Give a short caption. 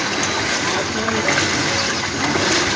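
Steady outdoor ambience over a flooded street: an even wash of noise, with faint sounds of water.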